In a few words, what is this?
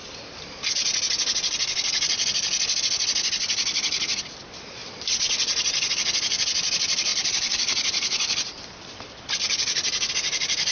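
hand drill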